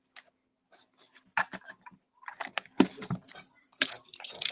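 A sealed box of hockey cards being unwrapped by hand: plastic wrap crinkling and cardboard rustling in scattered clicks and crackles, densest near the end.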